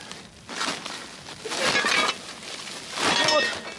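Woven sack of scrap iron being handled and lifted: the bag rustles and the metal pieces inside clink together in two swells, about two seconds in and again, louder, near the end.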